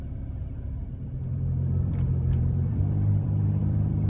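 A van's engine pulling away from a stop, heard from inside the cabin: it swells about a second in and steps up to a higher, steady hum about three seconds in. Two faint clicks come partway through.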